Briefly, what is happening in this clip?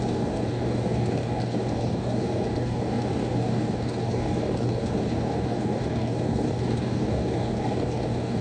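Miller E2 furnace running, a steady low hum that does not change.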